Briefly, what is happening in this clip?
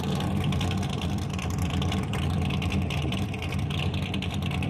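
Car engine idling with a deep, steady rumble.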